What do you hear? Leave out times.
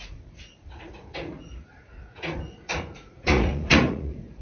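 Bread wrapper rustling and crinkling as it is handled, in short bursts.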